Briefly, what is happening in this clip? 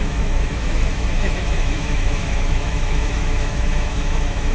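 Wind buffeting the microphone: a steady, gusting low rumble over faint outdoor background noise.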